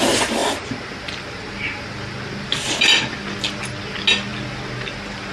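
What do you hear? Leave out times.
Metal forks clinking and scraping on ceramic plates while spaghetti is twirled, with a few sharp clinks.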